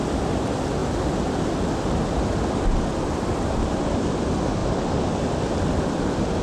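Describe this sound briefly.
Steady rush of creek water pouring over a small falls, with wind buffeting the microphone.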